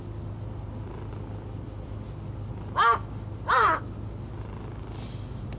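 A crow cawing twice, two short loud calls about half a second apart, the second dropping in pitch at its end.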